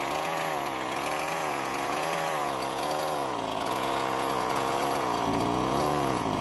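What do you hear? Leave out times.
Two-stroke gasoline engine of a Losi MTXL RC monster truck idling during break-in heat cycles.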